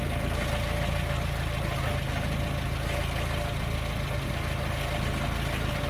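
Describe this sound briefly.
Level crossing warning bell sounding continuously as one steady tone, over the low hum of an idling road vehicle waiting at the lowered barriers.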